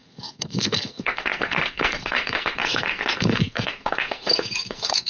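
Perfume atomizer spray bottle pumped over and over in quick succession, a rapid string of short hissing sprays. A few bright ringing clinks come near the end.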